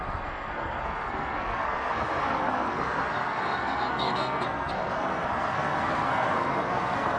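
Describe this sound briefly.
Road traffic noise from lorries and cars passing on a dual carriageway: a steady tyre roar and engine drone that swells and fades as each vehicle goes by.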